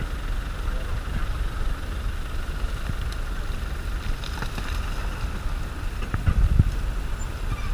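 Land Rover Defender engine running with a steady low rumble as the 4x4 crawls slowly over rough ground, with a louder low thump around six seconds in.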